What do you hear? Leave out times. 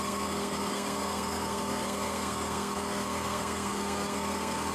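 Milling machine face-milling a metal plate: the spindle and face cutter run steadily under cut, a loud machining sound with steady whining tones.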